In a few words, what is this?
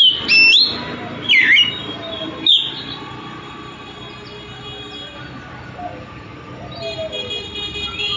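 magpie-robin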